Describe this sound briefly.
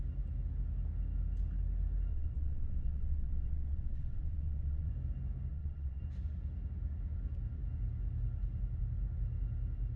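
Strong wind heard from inside a ferry's glass-walled lounge: a loud, steady low rumble, with a few faint steady high tones above it.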